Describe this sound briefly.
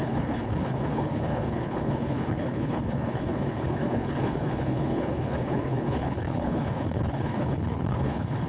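Camaro SS 1LE's V8 engine heard from inside the cabin, pulling steadily at high revs in fourth gear at close to 100 mph.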